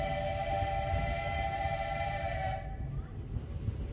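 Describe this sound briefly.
Steam locomotive's chime whistle blowing.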